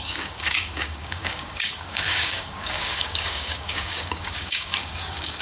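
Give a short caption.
Close-miked chewing and biting of braised eggplant and chicken, with many short, sharp mouth clicks and smacks at irregular intervals.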